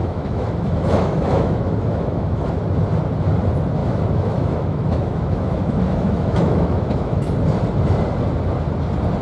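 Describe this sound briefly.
Freight train of autorack cars rolling past: a steady rumble of steel wheels on rail, broken several times by brief, sharp wheel sounds.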